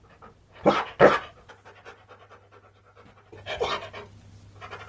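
Siberian Husky–Malamute cross "talking": a pair of short vocal grumbles about a second in and another near four seconds, with panting in between.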